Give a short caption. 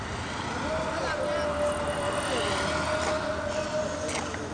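Outdoor background of indistinct voices over a steady traffic-like rumble.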